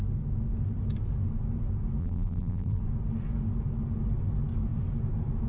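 Steady low rumble of a car's engine and tyres on the road, heard from inside the cabin while driving at around 40 km/h, with a constant low hum.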